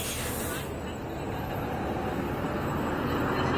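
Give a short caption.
City bus running in street traffic: a 2006 New Flyer D40LFR with a Cummins ISM diesel engine and Voith automatic transmission.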